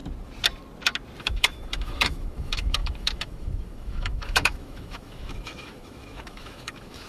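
Plywood bed-platform panels being shifted and lifted inside a small car: a quick string of sharp wooden knocks and clatters, thickest in the first half, over a low wind rumble on the microphone.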